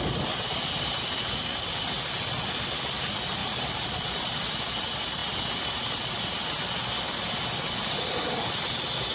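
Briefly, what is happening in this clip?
Aircraft turbine engine running: a steady loud rush with a thin high whine.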